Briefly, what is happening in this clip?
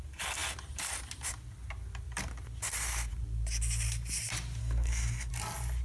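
Paper being fed into an Olympia SM2 portable typewriter: the sheet rustles and scrapes as it slides around the platen, with scattered clicks and snaps as the paper bail and carriage are handled.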